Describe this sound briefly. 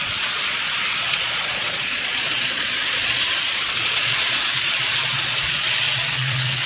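N-scale model train running on its track: a steady fine rolling hiss of the small wheels on the rails.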